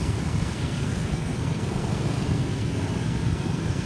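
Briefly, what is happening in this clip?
Steady low rumble of road traffic, motorcycles and cars, running without a break.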